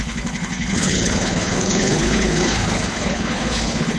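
Wiltec small petrol engine on the RC chassis revving up about a second in, then dropping back to idle near the three-second mark. The drop comes as the radio transmitter is switched off and the model's failsafe sets the emergency brake.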